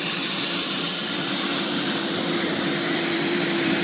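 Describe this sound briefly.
A CNC router's 12 HP HSD spindle runs while its bit cuts HDPE marine board.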